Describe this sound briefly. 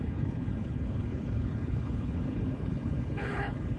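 Steady low rumble of motor scooters riding in dense traffic, heard from a moving motorbike.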